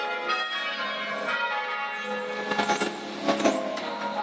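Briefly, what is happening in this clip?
A ring of half-muffled church bells being rung in changes, with loud open strokes alternating with dull muffled ones and the tones overlapping continuously. The muffles are fitted on the opposite side of the clappers from the usual one.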